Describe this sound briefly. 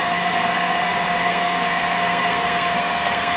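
Bowl-lift stand mixer motor running steadily with a constant hum while oil is added to the bowl, with a couple of brief clinks.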